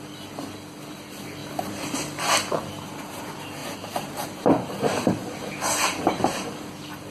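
Handling clicks and knocks from a backsaw's wooden handle and steel blade being turned over on a wooden workbench, the sharpest knock about halfway through, followed by a few lighter clicks. A faint steady hum runs underneath.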